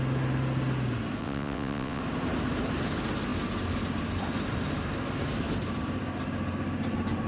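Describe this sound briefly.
MSRTC bus's diesel engine running, heard from inside the bus as it pulls out of the stand.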